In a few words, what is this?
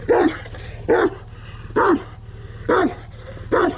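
dog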